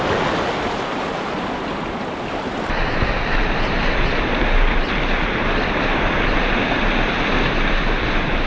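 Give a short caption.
Whitewater rapids rushing steadily around a kayak, heard close up from a camera on the boat.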